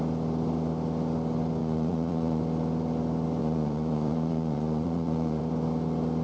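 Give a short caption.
1978 Cessna 172's four-cylinder Lycoming engine and two-blade propeller running steadily in flight, heard inside the cabin as an even drone.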